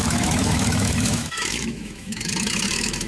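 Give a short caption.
Big V8 engines of Boss Hoss motorcycles running and revving, the pitch rising and falling.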